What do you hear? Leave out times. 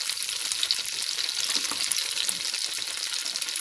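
Tofu sticks frying in hot oil in a pan: a steady crackling sizzle with many small pops, the tofu fried light brown and done.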